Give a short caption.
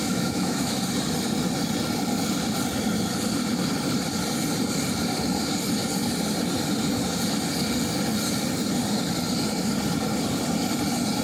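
Bell Boeing V-22 Osprey's Rolls-Royce AE 1107C turboshaft engines running during warm-up on the ground, a steady loud turbine whine over a dense rumble.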